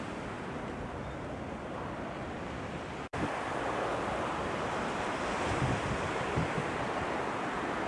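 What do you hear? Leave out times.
Steady rushing of wind on the microphone mixed with the surge of the fast tidal current in the Naruto Strait.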